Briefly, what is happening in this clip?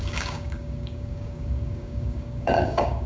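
Boiling water poured from a measuring cup into a bowl of cocoa powder while it is stirred: faint pouring and stirring sounds.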